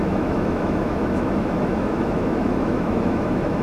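Steady low rumble of vehicle and traffic noise inside a car with its window rolled down.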